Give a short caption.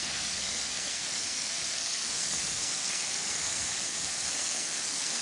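Heavy thunderstorm rain pouring in a dense, steady hiss, driven by high winds.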